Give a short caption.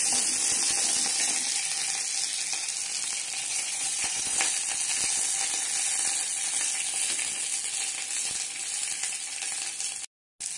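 Chopped onions and green chillies hit hot oil in an aluminium pot.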